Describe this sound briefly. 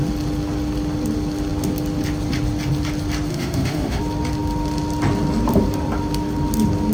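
Wooden pepper mill being twisted over the griddle.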